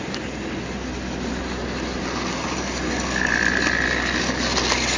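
A model Class 66 diesel locomotive hauling a train of model steam locomotives rolls along the track, a running rattle with clicks of the wheels that grows louder as the train passes. A brief high steady whine rises out of it a little past halfway.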